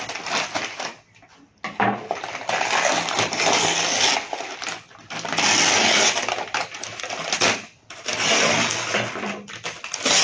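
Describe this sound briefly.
Scissors cutting and hands tearing open a kraft-paper mailer, with loud crackling and crinkling of the stiff paper and its honeycomb paper wrap.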